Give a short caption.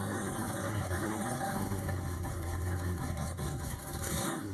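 An old truck's engine idling steadily, heard from inside the cab.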